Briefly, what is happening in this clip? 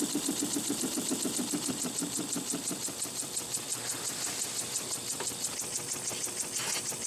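Small model oscillating steam engine running on compressed air, exhausting in a quick, even rhythm of puffs.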